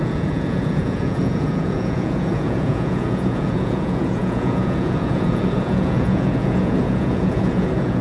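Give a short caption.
Claas Lexion 560 combine harvester's diesel engine running steadily, a constant low drone.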